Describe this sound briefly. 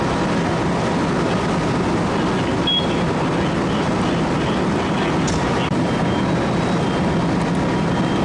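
Fire engine diesel engines running steadily.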